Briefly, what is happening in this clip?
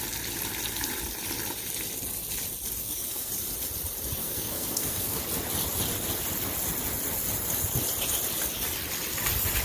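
Steady stream of water from a garden hose splashing onto wet soil and a puddle.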